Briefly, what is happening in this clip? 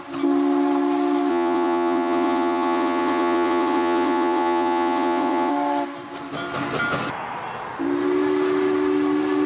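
Steam locomotive's chime whistle sounding several notes at once in a series of long blasts for a grade crossing.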